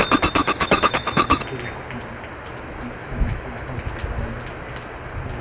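Brass puja hand bell (ghanti) rung rapidly, about six or seven strokes a second, stopping about one and a half seconds in. After that only faint background noise, with one soft thump later on.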